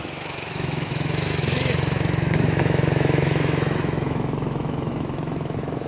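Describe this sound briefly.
A road vehicle driving past on the bridge.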